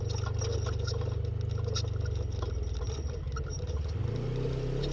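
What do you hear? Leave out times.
Polaris RZR RS1 side-by-side's twin-cylinder engine running under way, its pitch dipping and rising with the throttle.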